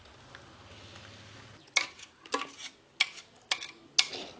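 A metal spoon scraping and knocking against a steel pot as thick beetroot paste is scraped out into an iron kadai: about five sharp clinks, roughly half a second apart, starting about two seconds in. A low steady hum runs underneath at first.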